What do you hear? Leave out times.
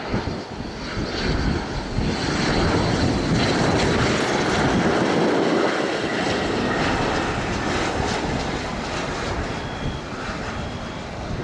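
Cessna 650 Citation III business jet's twin Garrett TFE731 turbofans passing close on landing.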